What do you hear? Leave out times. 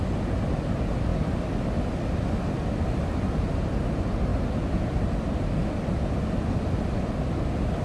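Roar of floodwater pouring through a dam's open spillway gates and churning downstream: a steady, deep rushing noise that barely changes.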